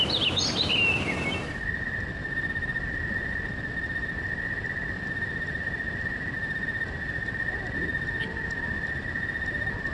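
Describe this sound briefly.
Forest ambience.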